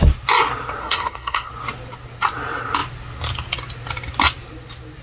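Small screwdriver working into the edge seam of a hard plastic ANACS coin holder, giving scattered faint clicks and creaks of plastic as it is pried and twisted.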